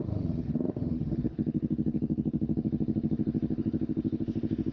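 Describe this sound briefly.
Kawasaki Ninja 250 FI parallel-twin engine running through an F2 Racing full-system stainless aftermarket exhaust.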